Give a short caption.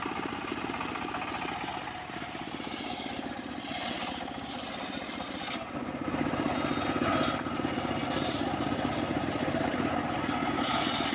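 Homemade engine-driven circular sawmill running, its blade ripping lengthwise through a log.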